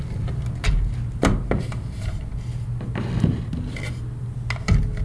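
Handling noise as a cable and its rubber strain-relief boot are worked out of a trolling motor's plastic control box: a few short clicks and rubs of plastic and cable, over a low steady hum.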